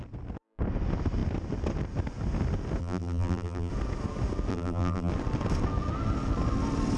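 Wind rushing and buffeting over the microphone on a moving Yamaha Super Ténéré 1200 motorcycle, with the bike's parallel-twin engine running beneath. The sound cuts out for a moment just under half a second in. In the second half the engine note steps up in pitch as the bike accelerates.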